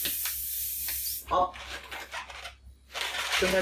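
Air hissing steadily out of the neck of a long latex twisting balloon as it is let down slowly, cutting off suddenly about one and a half seconds in.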